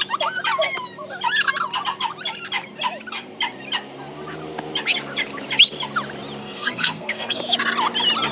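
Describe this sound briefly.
A dog making short, high-pitched whining squeaks again and again during rough play.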